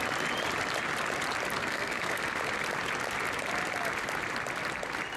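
Audience applauding steadily, a dense patter of many hands clapping, with a couple of brief high whistles near the start and again near the end.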